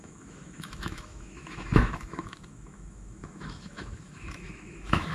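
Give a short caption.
Hand saddle-stitching through leather.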